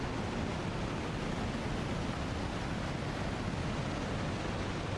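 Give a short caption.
Mountain waterfall and white-water stream rushing steadily: a loud, even noise of falling and cascading water that holds without a break.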